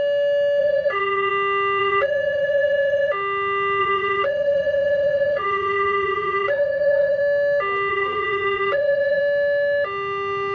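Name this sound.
crossing alarm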